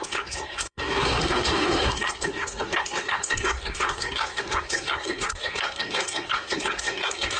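Home-built alpha Stirling engine generator running steadily, its mechanism clicking evenly about three times a second. A short rush of noise comes about half a second in.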